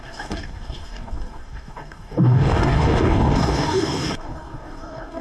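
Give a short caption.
Scuba diver breathing through an Atomic regulator underwater.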